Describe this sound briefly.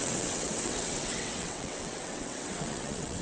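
Sea swell washing steadily over shore rocks, with wind rushing across the microphone.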